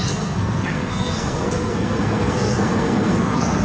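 Birds chirping in short, high, upward-sweeping notes, about once or twice a second, over a steady low rumble.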